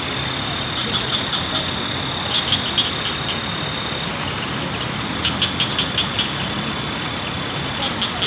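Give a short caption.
Night insects calling.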